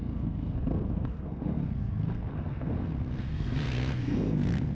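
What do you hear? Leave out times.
Dirt bike engine revving up and falling back again and again as it is ridden around a motocross track, heard over rough wind noise on a helmet-mounted microphone.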